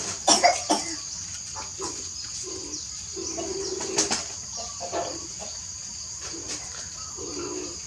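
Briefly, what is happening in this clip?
Puppy lapping milk from a thin plastic tray, with a few loud sharp clicks and crackles from the plastic.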